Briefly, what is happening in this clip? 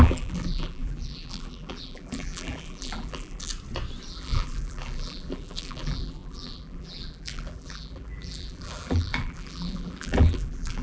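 Two people eating chicken biryani with their hands: close chewing and mouth clicks throughout.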